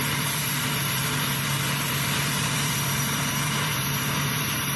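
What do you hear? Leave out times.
2006 LBZ Duramax 6.6-litre V8 turbodiesel idling steadily at its exhaust tip, warming up after a cold start at 27°F. An even, unchanging low hum with no revving.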